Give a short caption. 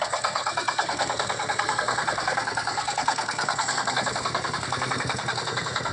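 Single-cylinder diesel engine of a công nông two-wheel tractor chugging steadily under load as it hauls a cart heavy with corn stalks.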